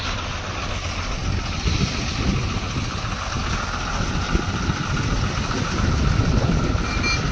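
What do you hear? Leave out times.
Diesel engine of a heavily loaded multi-axle goods truck running steadily as the truck crawls slowly uphill past close by.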